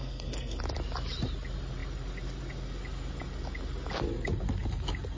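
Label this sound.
turn signal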